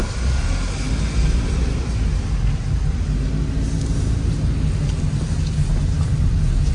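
Car driving, heard from inside the cabin: a steady low rumble of engine and tyres.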